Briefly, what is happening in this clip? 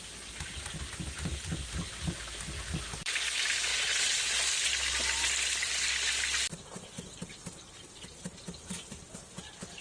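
A steady hiss.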